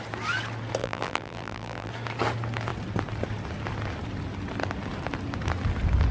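Footsteps through wet fallen leaves, with irregular rustles and crackles as the walker moves over the leaf litter. Light rain falls on the leaves and trees.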